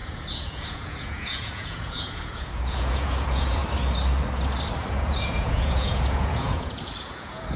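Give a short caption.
Small birds chirping over and over, with soft knocks and handling sounds as raw lamb pieces are laid into a cast-iron pot.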